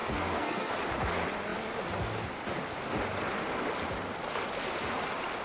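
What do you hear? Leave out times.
Small waves washing against a rocky shore, with wind buffeting the microphone.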